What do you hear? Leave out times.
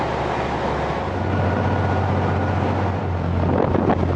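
Cabo 45 Express sportfishing yacht running at speed: a steady low drone from its inboard diesel engines, mixed with rushing wind and water.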